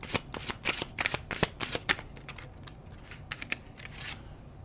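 Tarot cards being shuffled: a quick run of card flicks and snaps for about two seconds, thinning out into a few scattered taps.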